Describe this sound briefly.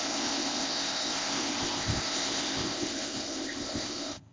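Ryobi cordless drill boring through a camper trailer roof in two long runs.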